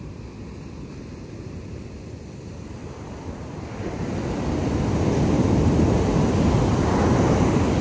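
Ocean surf on a sandy beach: a steady wash of foam, then a wave breaks close to shore about three and a half seconds in, swelling to a loud rush for a few seconds before fading.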